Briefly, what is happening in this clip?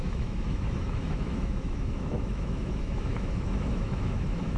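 Steady low rumble of travel noise, as heard on board a moving vehicle, with scattered clicks and knocks.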